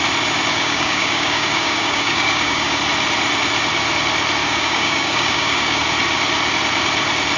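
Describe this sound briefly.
Stand-mounted diamond core drill boring into a concrete slab, its electric motor running steadily with an even, unchanging whine over a low hum.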